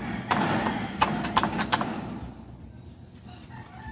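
Hammer knocking on wooden framing: a handful of sharp knocks about half a second in, then quieter.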